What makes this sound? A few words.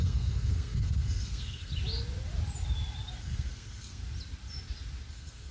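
birds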